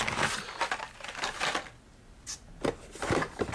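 Blister-packed Hot Wheels cars on their cardboard backing cards, and the cardboard case box, being handled: a run of irregular light plastic clacks, taps and rustles.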